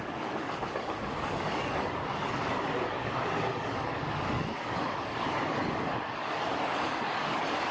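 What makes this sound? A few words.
freight train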